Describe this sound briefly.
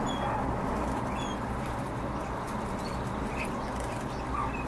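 Caged songbirds, among them European goldfinches, giving short high chirps and call notes scattered throughout. Underneath is a steady background noise.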